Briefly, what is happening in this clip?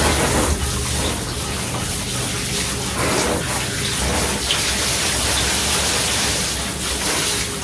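Water running steadily into a tub as a dog is bathed, a continuous rushing hiss.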